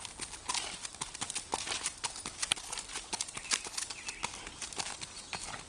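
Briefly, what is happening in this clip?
Hooves of a ridden Norwegian Fjord stallion striking a gravel road: a steady, uneven run of sharp clip-clops.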